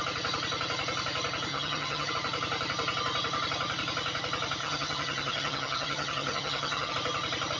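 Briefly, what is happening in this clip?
Small motor of a DIY mini water pump running steadily with a rapid, even pulsing as it draws water through the suction hose.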